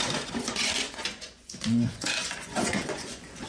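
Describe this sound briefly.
Hard plastic parts and tools clattering and rustling as a refrigerator's plastic fan housing is handled over an open tool case, with irregular sharp clicks.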